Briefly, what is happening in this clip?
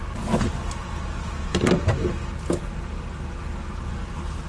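Several scattered knocks and clatters of small items being handled and set down.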